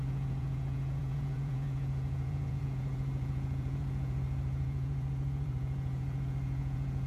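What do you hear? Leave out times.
Steady drone of a Robinson R44 helicopter's six-cylinder piston engine and rotors, heard from inside the cabin.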